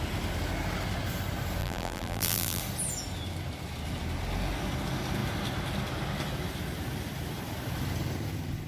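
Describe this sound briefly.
Mercedes-Benz 1521 truck's OM366LA six-cylinder turbo-intercooled diesel idling steadily.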